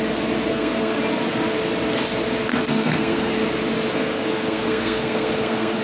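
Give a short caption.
Steady hum of a kitchen appliance's fan or motor, holding a few constant tones.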